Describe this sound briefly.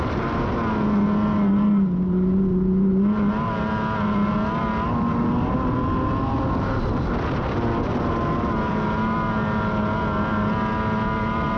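Wingless sprint car engine running hard at high revs, holding a fairly steady pitch with a few brief dips as the throttle eases.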